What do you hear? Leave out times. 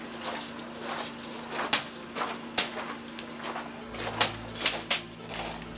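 Air rifles firing on a shooting line.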